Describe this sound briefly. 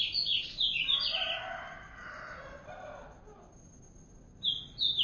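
A bird singing two quick runs of high notes, each note sliding downward.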